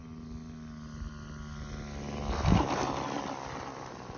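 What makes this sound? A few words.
model airplane engine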